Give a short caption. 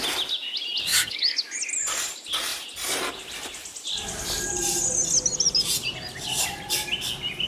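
Small birds chirping and calling over and over, mixed with short scrapes of a small steel trowel through damp sand and cement mix.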